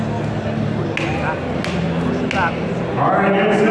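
Three sharp knocks about two-thirds of a second apart, the first and last with a brief ring, over low hall chatter; near the end the crowd chatter swells louder.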